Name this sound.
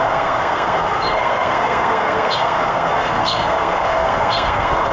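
bird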